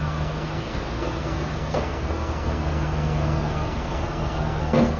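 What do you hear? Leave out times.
Kubota U55-4 mini excavator's diesel engine running steadily while the boom, bucket and slew are worked.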